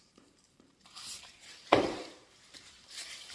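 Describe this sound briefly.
A person drinking juice from a glass.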